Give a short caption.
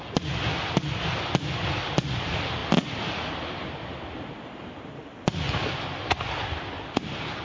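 Aerial firework shells bursting in quick succession in an evening display.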